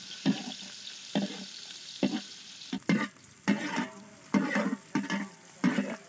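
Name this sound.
frying pot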